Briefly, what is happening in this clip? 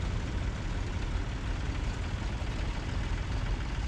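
Engines of vintage farm tractors, a blue Ford and red Massey Fergusons among them, running steadily as they drive past one after another in a procession.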